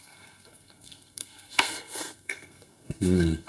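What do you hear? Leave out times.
Metal spoon scraping and clicking as it scoops up rujak from a paper wrapping, in scattered light strokes.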